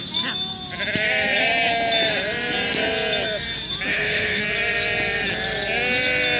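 Several men shouting and hollering at once, in drawn-out calls that rise and fall, urging on a yoked pair of bulls hauling a stone slab. There is one sharp crack about two and a half seconds in.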